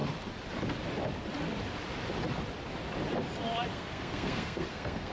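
Wind buffeting the microphone over water rushing and splashing along a rowed surf boat's hull, a steady noisy rush.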